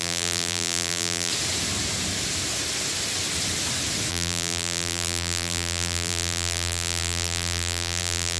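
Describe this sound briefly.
Steady rain falling, with a low rumble of distant thunder underneath that swells now and then.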